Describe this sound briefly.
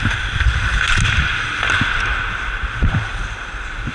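Ice hockey skates scraping and carving the ice in repeated strokes, with a low rumble of wind and movement on the body-worn camera, and several sharp clacks of hockey sticks on the puck and ice.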